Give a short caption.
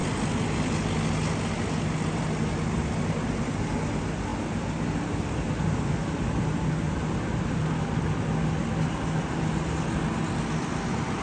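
Rice combine harvesters running while cutting rice: a steady diesel engine drone with the noise of the cutting and threshing machinery.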